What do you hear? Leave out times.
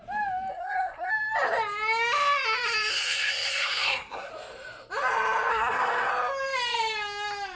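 A young girl crying hard: several long, high-pitched wails with a wavering pitch, separated by short breaks for breath.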